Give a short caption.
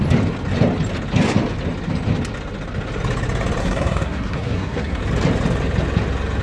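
An Eicher tractor's diesel engine runs steadily as the tractor is driven over rough dirt, heard from the driver's seat.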